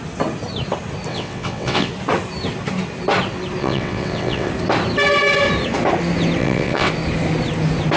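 Sharp knocks at uneven intervals, about nine in all, with a short, flat-pitched honk-like call lasting about half a second roughly two-thirds of the way through.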